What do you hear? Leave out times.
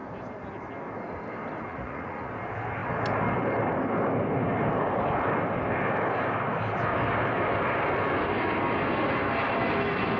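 NATO Boeing E-3 Sentry's four TF33 turbofan engines on a low pass, one of them at idle.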